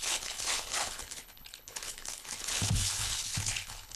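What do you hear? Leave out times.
2021 Donruss Baseball hobby packs being torn open one after another, their wrappers crinkling and tearing.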